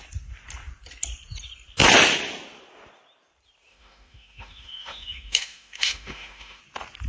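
A single handgun shot of 9 mm short (.380 ACP) ammunition about two seconds in, with a short echo trailing off for about a second. Two faint sharp clicks follow a few seconds later.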